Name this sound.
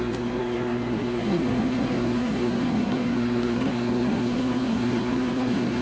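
espresso machine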